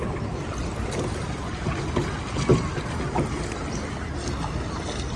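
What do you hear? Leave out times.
Oars of a hand-rowed rowboat working in the water, with a few irregular knocks of the oars in their oarlocks.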